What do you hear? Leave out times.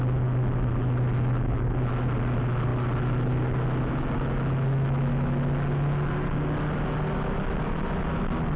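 Racing engine heard onboard at full race pace, very loud, holding a steady high-revving note.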